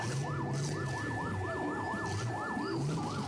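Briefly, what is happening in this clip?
Several emergency-vehicle sirens sounding at once.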